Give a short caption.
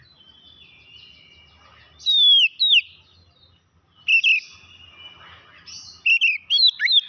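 Oriental magpie-robin singing.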